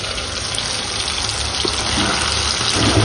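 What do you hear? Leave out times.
Garlic, onion and tomato sizzling in hot oil in an iron wok, a steady frying hiss.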